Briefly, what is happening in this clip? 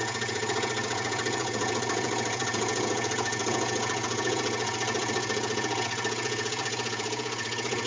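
Scroll saw running with a plain skip-tooth blade.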